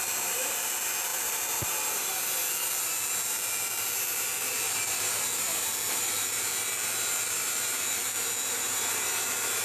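TIG welding arc hissing steadily while filler rod is hand-fed into a joint on a metal plate, with a faint low hum underneath. A single sharp click about one and a half seconds in.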